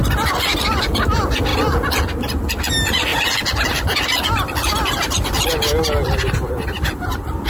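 A flock of black-headed gulls calling around feeding people, many short harsh calls overlapping without pause.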